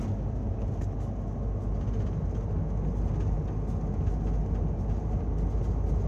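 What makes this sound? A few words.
vehicle interior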